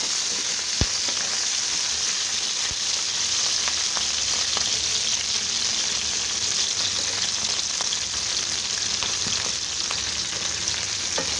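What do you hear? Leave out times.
Onion petals and chopped garlic sizzling steadily in hot oil in a frying pan as they are sautéed, with a spatula stirring and scraping through them now and then.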